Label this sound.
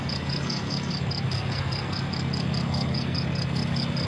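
engine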